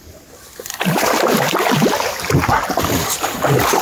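Water splashing and sloshing as a hooked pike thrashes in a landing net and is lifted out of the lake, starting about a second in.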